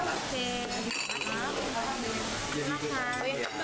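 Busy restaurant din: voices talking at neighbouring tables, with dishes and cutlery clinking, including a bright clink about a second in.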